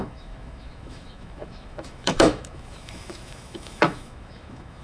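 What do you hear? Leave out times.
Sharp plastic clicks and snaps as a plastic trim tool pries the badge off a 2021 Ram 2500's hood scoop, its clips popping loose.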